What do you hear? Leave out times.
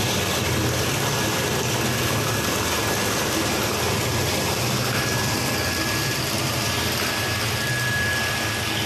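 Rainwater pouring from an inlet pipe into an underground concrete sump tank: a steady rush of falling water with a low rumble.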